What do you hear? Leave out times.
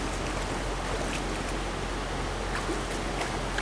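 Shallow rocky trout stream flowing, a steady rush of water over riffles, with a few faint brief ticks scattered through it.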